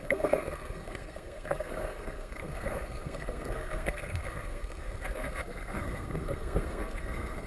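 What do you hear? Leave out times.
Underwater sound picked up by a camera in the sea: a steady, muffled wash of water noise with scattered sharp clicks and crackles throughout.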